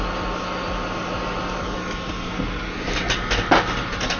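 Steady whir of a repair bench's fan-driven equipment. From about three seconds in come a few sharp clicks of small tools being handled, the loudest just before the end.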